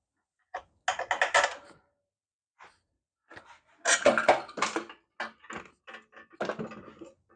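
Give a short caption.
Hand tools and small metal parts clinking and knocking in irregular bursts of sharp clicks, with short pauses between.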